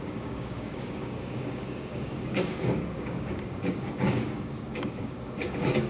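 Diesel engine of heavy demolition machinery running steadily, with several sharp clanks and bangs of debris being handled about two and a half to five and a half seconds in.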